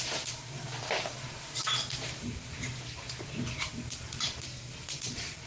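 Mustard and cumin seeds crackling in hot oil in a metal kadhai: scattered, irregular sharp pops as the tempering comes up.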